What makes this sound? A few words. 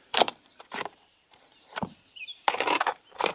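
rubble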